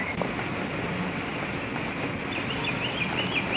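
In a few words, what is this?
bird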